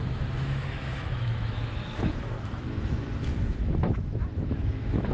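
Inflatable raft sliding fast over snow: a steady rush of wind on the microphone and the hull hissing across the snow, with a few sharp bumps about two, four and five seconds in.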